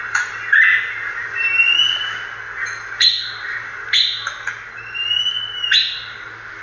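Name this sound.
chirps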